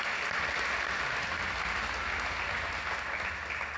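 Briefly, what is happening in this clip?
A large audience applauding.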